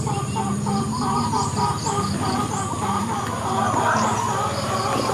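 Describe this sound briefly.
Insects droning and trilling steadily in a rain-soaked field.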